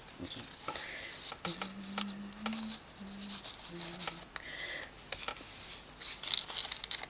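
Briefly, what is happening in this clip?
Paper and card pieces being handled on a cutting mat: intermittent rustling, crinkling and light taps.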